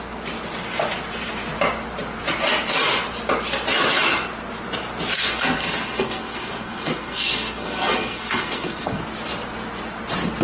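Razor knife scraping and cutting along the edge of a piece of drywall, trimming it to fit: a run of uneven rasping strokes. Near the end comes a short cluster of knocks as the piece is fitted into the wall.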